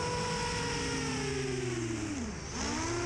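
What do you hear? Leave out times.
TBS G2 quadcopter's TBS Endurance brushless motors spinning 7-inch props, running at steady cruise throttle with a high whine.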